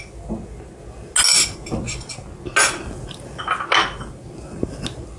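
A metal spoon clinking and scraping against a small plastic cup: a handful of scattered taps, the longest scrape about one and a half seconds in, a sharp tap about four seconds in.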